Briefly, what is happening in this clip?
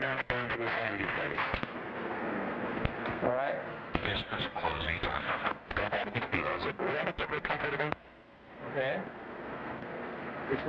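Talk over an intercom that sounds like radio.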